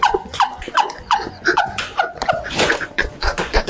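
A woman laughing hard, in rapid breathy bursts that each fall in pitch, about three a second.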